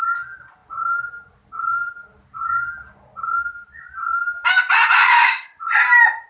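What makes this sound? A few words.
rooster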